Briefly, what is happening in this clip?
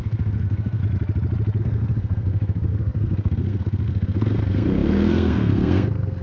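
Four-stroke enduro motorcycle engine idling steadily.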